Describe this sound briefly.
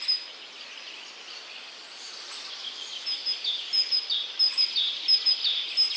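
Songbirds singing.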